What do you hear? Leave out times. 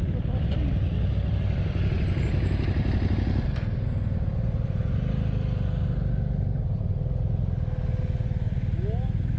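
Motorcycle engines idling close by in a steady low rumble, with faint voices in the background.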